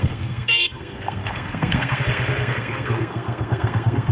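Motorcycle engine running at low speed, a steady low rumble while riding slowly over a potholed road. A brief, sharp high-pitched sound cuts in a little under a second in.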